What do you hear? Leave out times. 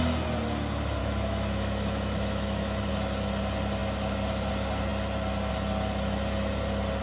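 Toyota 7FGU45 forklift engine running steadily while the truck drives and works its mast, with a steady whine over the engine note.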